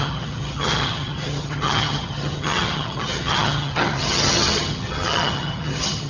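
A man breathing hard from exertion during push-ups and mountain climbers: sharp, noisy breaths about once a second.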